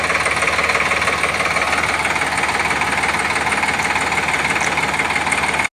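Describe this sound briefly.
Sonalika Sikander tractor's diesel engine running steadily, with a heavy low hum.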